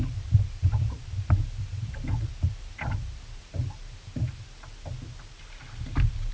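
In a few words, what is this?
boat hull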